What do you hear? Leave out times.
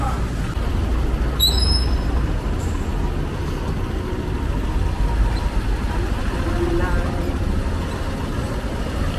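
Street traffic: a steady rumble of passing vehicles.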